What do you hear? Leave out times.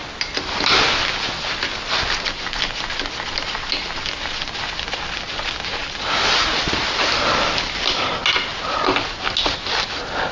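Gloved hands handling metal engine parts and a ratchet wrench at the front of a Mercedes M113 V8 block.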